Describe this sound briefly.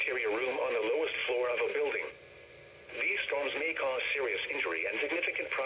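A NOAA Weather Radio broadcast voice reading out a severe thunderstorm warning through a weather alert radio's small speaker, with two short pauses.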